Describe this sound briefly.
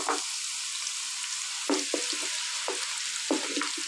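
Sliced onions sizzling in hot ghee, a steady hiss just after they go into the pan. A wooden spatula stirring them knocks against the pan several times.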